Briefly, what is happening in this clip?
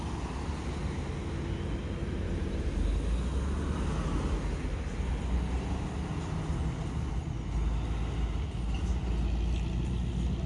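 Close road traffic: the low, steady engine sound of a city bus and tractor-trailer trucks, with cars going by several times.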